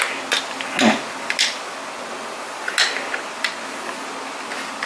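Scattered sharp plastic clicks from a windshield phone mount holder being handled while its clamp is worked, about six in all with the loudest about a second in.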